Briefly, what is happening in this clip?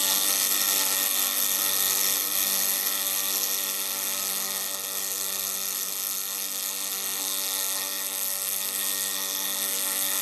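AC TIG welding arc from an R-Tech TIG261 inverter welder, buzzing steadily as it welds a cast-aluminium oil sump.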